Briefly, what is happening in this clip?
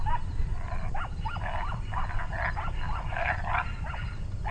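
Coyotes yipping and howling.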